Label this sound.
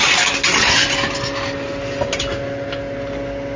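aluminium foil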